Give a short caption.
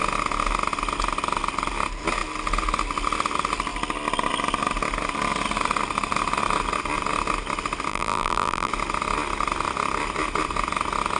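250 cc two-stroke grass-kart engine under race load.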